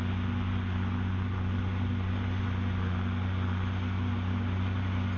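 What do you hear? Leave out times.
Ford tractor engine under steady load driving a PTO-driven Kemper forage harvester chopping maize.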